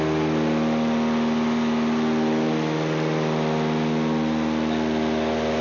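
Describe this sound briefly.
Cabin noise of a Britten-Norman Islander in flight: its twin Lycoming IO-540 piston engines running steadily.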